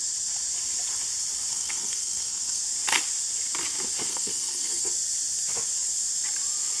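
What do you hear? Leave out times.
Macaques rummaging through rubbish bags and husks.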